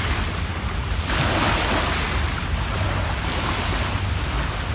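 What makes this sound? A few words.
waves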